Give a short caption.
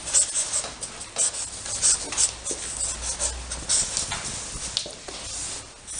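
Felt-tip markers squeaking and scratching on paper in short, irregular strokes.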